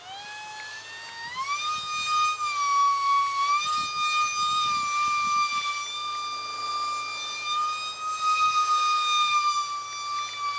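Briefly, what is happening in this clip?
Electric ducted fan of a micro RC jet (a UMX F-16 EDF unit) whining in flight.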